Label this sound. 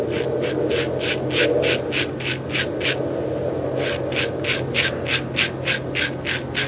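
safety razor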